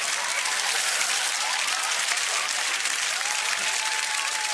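Studio audience applauding steadily, a dense crackle of many hands clapping, with a drawn-out voice faintly over it near the end.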